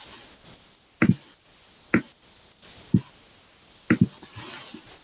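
Sharp clicks at roughly one-second intervals, some single and some in quick pairs, over otherwise near-silent room tone.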